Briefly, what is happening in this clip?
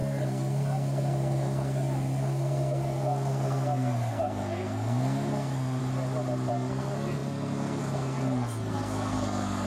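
Lamborghini Murciélago's V12 engine running at low speed as the car creeps forward.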